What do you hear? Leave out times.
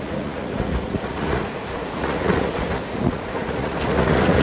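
Strong, gusty inflow wind of a supercell buffeting the microphone; the uploader guesses it at 50 to 60 mph.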